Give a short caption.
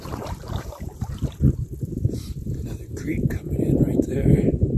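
A packraft drifting and being paddled down a creek: water sloshing and splashing against the boat.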